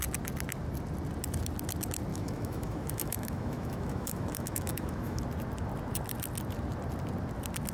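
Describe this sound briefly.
A squirrel crunching a tortilla chip right next to the microphone: rapid, crisp, irregular crunching clicks, coming in quick clusters between short pauses, over a low steady rumble.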